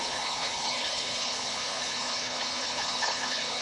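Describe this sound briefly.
Electric heat gun blowing steadily, a rush of air with a steady motor hum beneath it, as it is played over a car tail light assembly.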